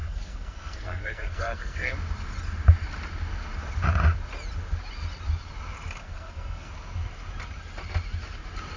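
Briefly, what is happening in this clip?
Radio-controlled rock crawlers working over granite rock.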